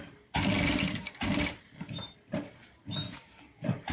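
Sewing machine stitching a pocket onto a shirt in short bursts, stopping and starting several times. The longest and loudest run comes about half a second in.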